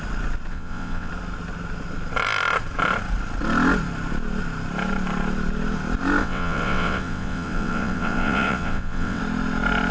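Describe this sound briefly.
Single-cylinder dual-sport motorcycle engine under way, its pitch rising and falling again and again as the throttle is opened and closed through the gears.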